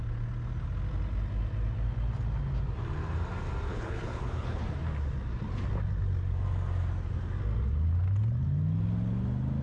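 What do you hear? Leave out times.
Jeep engine pulling under load off-road, heard close beside the front wheel, with the tires grinding over dirt and loose stones.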